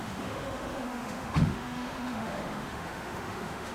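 Low steady hum of vehicle traffic from the street, with a faint engine tone in the first half and one short dull thump about one and a half seconds in.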